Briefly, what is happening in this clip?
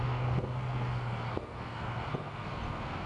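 Fireworks display.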